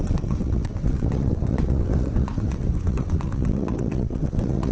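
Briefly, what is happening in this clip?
Sindhi horse's hooves clip-clopping in a quick, even rhythm on a paved road, over a steady low rumble.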